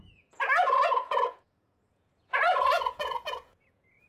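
Two gobbling calls like a turkey's, each about a second long and about two seconds apart, coming from a hidden loudspeaker.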